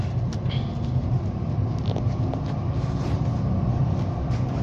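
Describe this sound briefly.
Interior running noise of a Siemens-Duewag U2 light-rail car under way: a steady low rumble of wheels on the track.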